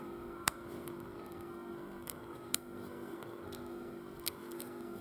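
Stainless steel Cartier Roadster bracelet and folding clasp being handled: two sharp metal clicks about two seconds apart as the clasp snaps, with lighter clinks of the links in between and after, over a faint steady hum.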